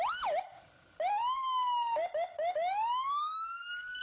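Police car siren sounding in a changing pattern. It starts with a quick up-and-down whoop, then gives a short rising wail and three quick chirps, and ends with a long, slowly rising wail.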